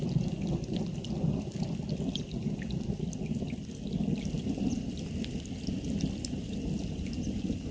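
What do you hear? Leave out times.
Steady rain falling, with many scattered drops ticking close by and a low rolling rumble of thunder underneath.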